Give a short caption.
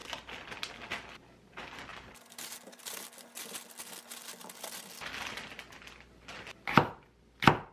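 Kitchen prep on a wooden cutting board: Korean green onions are handled and trimmed, with scattered knocks and stretches of paper-towel rustling.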